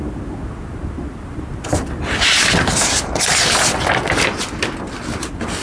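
Paper pages of a picture book being turned by hand: a run of crisp rustles and flaps starting about one and a half seconds in and lasting about two and a half seconds, then quiet handling.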